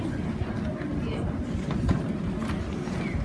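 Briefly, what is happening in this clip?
Footsteps of several people walking across a hardwood stage floor, a patter of irregular knocks.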